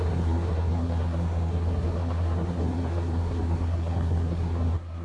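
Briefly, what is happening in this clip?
A steady low hum with a few fixed overtones, with two stretches of louder rough noise over it.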